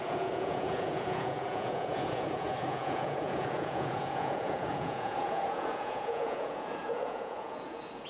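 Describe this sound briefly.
JR East E233-1000 series electric train pulling out of the platform and accelerating past. Its traction motors give a whine that rises in pitch over the rumble of the wheels on the rails.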